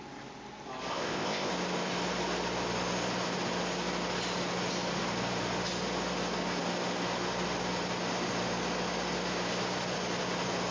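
Pieralisi decanter centrifuge in an olive oil mill running with a loud, steady mechanical hum and a low drone. The hum comes in suddenly about a second in, after a quieter first second.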